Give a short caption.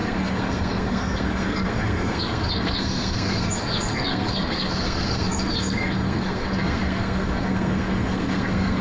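Birds chirping.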